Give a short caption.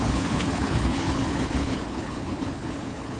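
Gas conversion burner lighting off: a sharp click.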